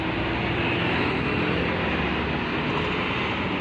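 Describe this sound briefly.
Strong wind blowing on a phone microphone as volcanic ash sweeps down a street, with traffic passing. A steady, loud rushing noise.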